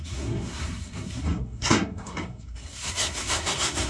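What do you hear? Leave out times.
A cloth is wiped and scrubbed over the enamel top and burners of a gas stove in irregular strokes, with knocks and clinks between them.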